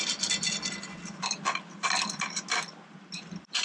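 Cooking utensils and cookware clinking lightly, in irregular clusters of short clicks.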